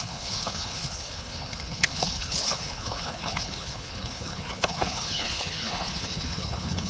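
Short high-pitched calls of infant macaques, each falling in pitch, at the very start and again about five and a half seconds in. A few sharp snaps from the bamboo stalks they climb come in between.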